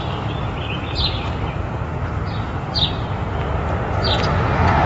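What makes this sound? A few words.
bird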